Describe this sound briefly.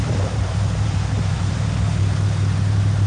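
Engine of a tube-frame mud buggy on large mud tires running loud and steady under load as it churns through a mud pit.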